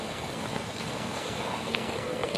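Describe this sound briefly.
Steady rushing of running water from a plaza water feature.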